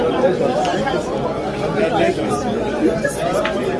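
Several people talking at once, their voices overlapping in chatter with no single clear speaker.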